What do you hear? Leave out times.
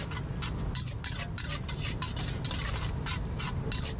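Metal ladles and spatulas clinking and scraping rapidly against steel woks as fried rice is stir-fried, with food sizzling in the hot pans over a steady low rumble.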